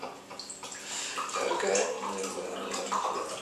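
Red wine glugging from a bottle into a wine glass, starting about half a second in.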